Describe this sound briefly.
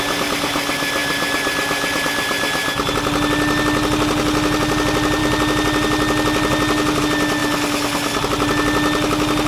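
A LEGO flathead poppet-valve vacuum engine running fast on a vacuum cleaner's suction, its pistons and valves making a rapid, steady clatter.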